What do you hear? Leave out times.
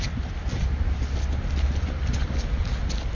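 Footsteps of a person walking along a footpath, a run of irregular light steps over a low rumble.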